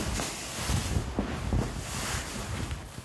Sound effects > Human sounds and actions
undress hoodie drop
taking of a hoodie/sweeater and dropping it on the floor
takeoff, clothes, sweater